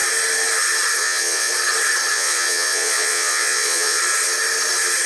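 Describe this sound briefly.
Foredom bench lathe spinning a core drill that grinds a hand-held stone into a sphere: a steady high whine over a grinding hiss.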